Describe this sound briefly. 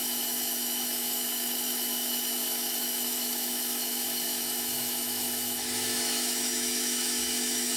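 Metal lathe running under power, turning a metal bar: a steady motor and gearing whine with a cutting hiss. The level shifts slightly a few times.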